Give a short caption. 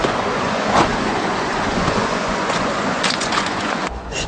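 Hand saw cutting through dead wood in three bouts of quick back-and-forth strokes, each stroke rasping with a ringing edge.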